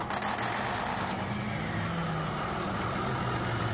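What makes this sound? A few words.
diesel engine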